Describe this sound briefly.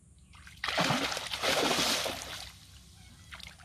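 Water splashing as large fish thrash in a cast net in shallow pond water.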